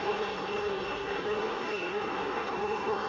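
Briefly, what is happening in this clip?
Table saw running steadily with a fixed whine while a crosscut sled carries a stack of supports through the blade.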